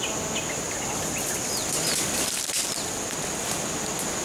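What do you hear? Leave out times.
Forest ambience: a steady high insect drone with many short, quick bird chirps over it. A few sharp snaps cut through.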